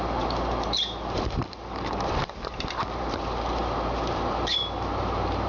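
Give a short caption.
Rosy-faced lovebirds bathing in a shallow plate of water.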